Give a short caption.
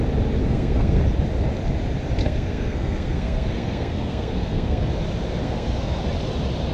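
Wind buffeting a helmet-mounted camera's microphone while cycling.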